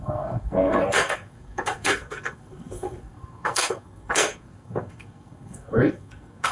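Snap Circuits parts being unsnapped from the plastic base grid: about half a dozen sharp snaps and clicks at irregular intervals.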